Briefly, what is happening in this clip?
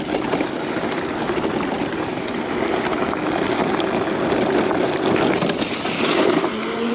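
Gotrax GX1 electric scooter riding over a dirt trail: a steady rough rumble of tyres on dirt with rattling.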